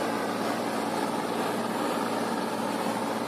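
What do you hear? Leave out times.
Deutz-Fahr 55 tractor's diesel engine running steadily under heavy load, hauling a trolley heavy enough to lift its front wheels off the ground, with onlookers' voices underneath.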